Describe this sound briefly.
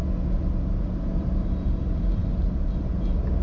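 Car driving along a road: a steady low rumble of engine and tyres.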